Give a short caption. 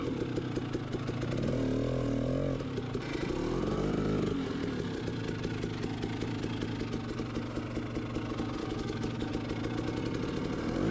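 Dirt bike engine running at low speed, its revs rising and falling again and again as the throttle is worked up a narrow eroded rut.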